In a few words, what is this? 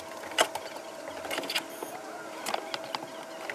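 file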